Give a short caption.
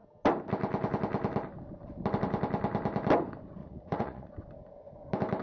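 Fully automatic machine-gun fire in repeated bursts of rapid shots. A burst ends just as it begins, a single shot follows.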